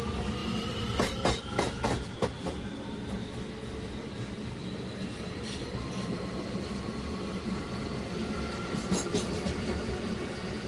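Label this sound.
subway train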